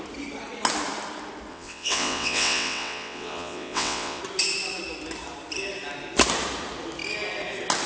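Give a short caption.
Badminton rally: sharp racket strikes on the shuttlecock at an irregular pace, with court shoes squeaking briefly and feet landing on the hall floor, all echoing in a large sports hall.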